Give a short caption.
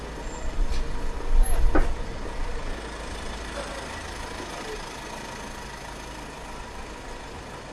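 A delivery truck's engine idling close by on a city street, a steady low rumble with a faint hum.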